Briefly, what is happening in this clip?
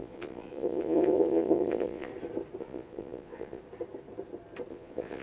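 Light taps and knocks of a toddler's hands on wooden cabinet drawers.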